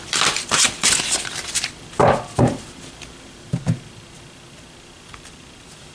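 A deck of oracle cards being shuffled by hand: a quick patter of card flicks for about two seconds. Then come two dull knocks as the cards are set down on the table, a couple of softer taps about three and a half seconds in, and the sound fades to faint rustling.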